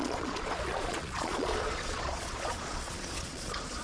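Shallow river water sloshing over the steady wash of the flowing current, with two louder swishes: one right at the start and one about one and a half seconds in.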